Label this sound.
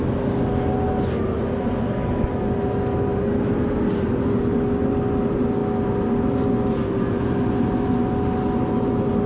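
concrete pump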